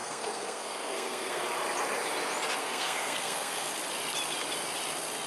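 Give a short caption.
Steady high-pitched chorus of crickets and other insects over a background hiss.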